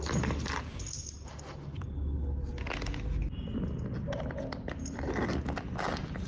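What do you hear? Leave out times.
A domestic cat purring steadily.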